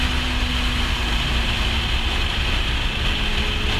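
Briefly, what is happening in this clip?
Kawasaki Z750's inline-four engine running at steady highway cruising speed, heard with heavy wind rumble on the helmet-camera microphone.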